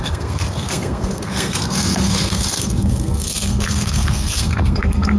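A cat licking lickable treat paste from a small cup: a run of faint, wet lapping clicks that begins about two seconds in and quickens toward the end.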